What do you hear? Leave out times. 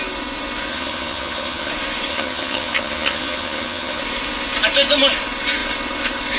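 Ford Focus WRC rally car's engine idling steadily, heard from inside the cockpit after a crash into a tree.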